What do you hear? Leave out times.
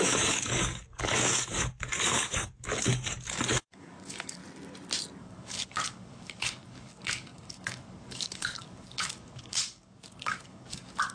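Hands pressing, squeezing and kneading slime, giving a steady run of sticky clicks and pops.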